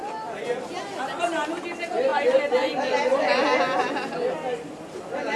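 Crowd chatter: several voices talking over one another, loudest from about two seconds in until past the middle.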